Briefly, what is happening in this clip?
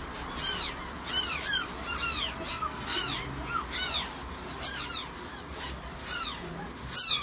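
Kitten mewing over and over.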